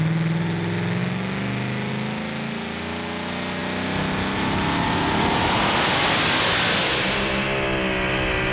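Supercharged engine of a super modified two-wheel-drive pulling truck, running low and uneven at first, then revving up about three and a half seconds in and staying at high revs under load as the truck pulls the sled.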